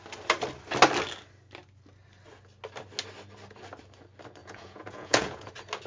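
Cardboard box and packaging being handled: a series of knocks, scrapes and rustles, loudest about a second in and again near the end.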